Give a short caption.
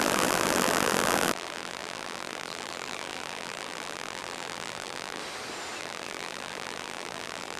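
Waterfall rushing steadily and loudly.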